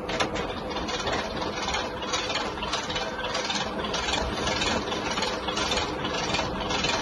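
Class 156 train destination blind being wound through its destinations: the roller mechanism runs steadily with a rough clicking about twice a second.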